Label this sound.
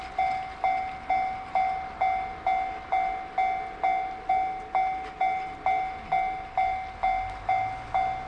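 level crossing bell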